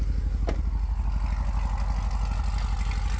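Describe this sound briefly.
2017 Chevrolet Corvette Grand Sport's 6.2-litre V8 idling steadily through long-tube headers and a 3-inch exhaust, a deep low rumble at the quad tailpipes.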